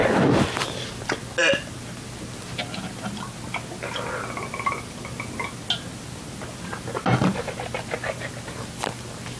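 A man's loud breathy exhale after swallowing cough syrup, then faint handling and drinking sounds as he swigs from a bottle. A sharp knock comes about seven seconds in, and a click a little later.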